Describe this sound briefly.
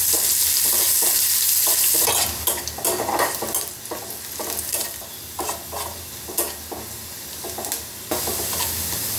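Sliced onion frying in hot oil in a metal kadai.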